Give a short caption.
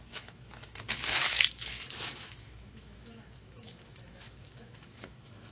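A baseball card pack's wrapper is torn open.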